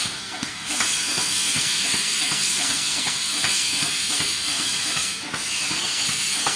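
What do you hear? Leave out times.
Shrink sleeve label cutting machine running, a steady hiss with a rapid, even clicking from its mechanism.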